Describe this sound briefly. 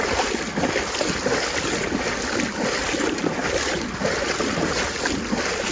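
Someone wading through shin-deep lake water, the water sloshing around their legs with each stride, with wind buffeting the microphone.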